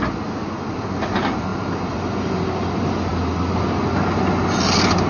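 Terex RH30F hydraulic mining excavator's diesel engine running with a steady low hum that swells slowly as the boom lifts the ripper off the rock. A brief rush of hissing noise comes near the end.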